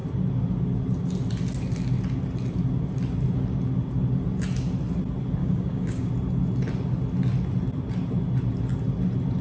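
Tacos de tripas being bitten and chewed, with scattered short crunching clicks from the crispy fried beef intestine, over a steady low hum.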